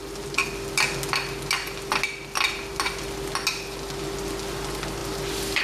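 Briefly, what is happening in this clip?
Brain masala frying in oil in a wok with a steady sizzle. There is a run of sharp taps while spices are shaken in.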